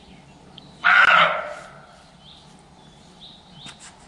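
A roe deer giving a single harsh, dog-like bark about a second in: the alarm call of a roe that has spotted an intruder in its territory and is trying to drive him off. Faint short bird chirps repeat in the background.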